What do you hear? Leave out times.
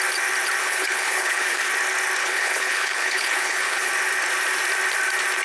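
Ultrasonic dental scaler working on a dog's teeth: a steady hiss of its water spray, with scattered small ticks of the tip against the teeth.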